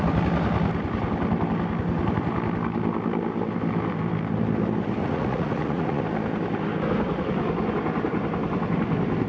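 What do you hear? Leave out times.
Bell 205 (civilian UH-1H Huey) helicopter flying close by, the rapid, steady beat of its two-bladed main rotor over a steady engine hum.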